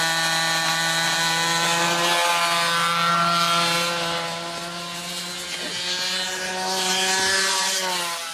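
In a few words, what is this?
model aircraft engine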